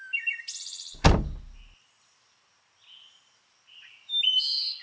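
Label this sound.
door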